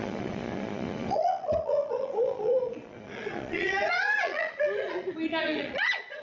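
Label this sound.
laughter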